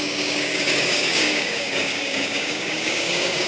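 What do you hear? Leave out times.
Tractor engine working under load as it drives a trailed forage harvester chopping standing maize for silage, with the chopper's steady whirring hum.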